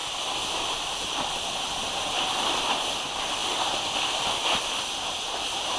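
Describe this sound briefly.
Steady rushing hiss of wind and snow sliding while moving down a groomed ski slope.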